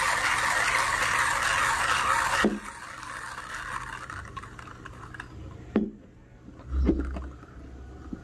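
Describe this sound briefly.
1Zpresso hand coffee grinder crunching whole coffee beans as its crank is turned, in long stretches with two brief breaks.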